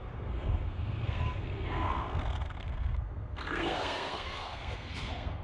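Arrma Vorteks 3S RC truck's brushless electric motor whining up and down in pitch as it speeds up and slows, loudest a little past the middle, over a steady low rumble.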